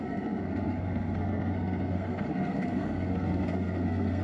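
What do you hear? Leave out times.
Kubota DC-70 rice combine harvester's diesel engine and threshing machinery running steadily while harvesting.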